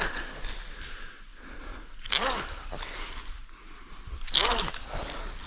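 SRT frog-system rope ascent: two strokes about two seconds apart, each a scraping rush of the rope through the ascenders with a breath of effort.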